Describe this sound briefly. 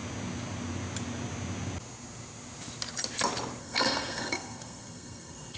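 Metal clinks and knocks from a tractor engine's oil pump and a wrench being worked loose and lifted off the engine block: a single click early.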